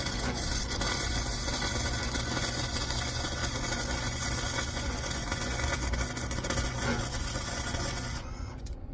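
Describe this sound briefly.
Electric arc welder running a continuous weld bead on steel truck sheet metal.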